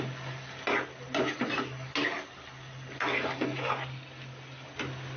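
A steel spoon stirring and scraping a thick, sizzling prawn and taro-stolon curry in a non-stick pan, in irregular strokes a half second to a second apart, while the spiced mixture is fried down. A steady low hum runs underneath.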